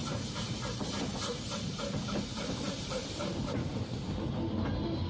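Small narrow-gauge steam locomotive hauling an open wagon: steam hissing over a quick, regular beat from the engine and the wagon's running gear on the rails. The high hiss fades near the end.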